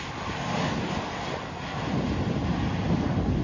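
Airbus A320 jet engine noise, a dense rumble that grows louder about halfway through, mixed with wind buffeting the microphone.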